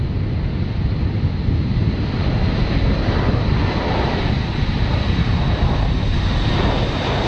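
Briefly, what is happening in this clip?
B-52 bomber's eight jet engines at takeoff power during its takeoff roll.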